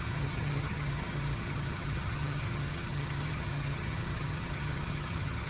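Predator 1400 inverter generator's small petrol engine running steadily at close range. A couple of light clicks come near the end as a spoon touches the rice-cooker pot.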